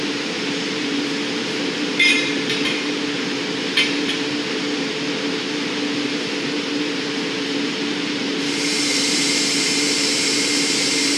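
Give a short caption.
Steady low hum of the glass shop's furnace and glory hole.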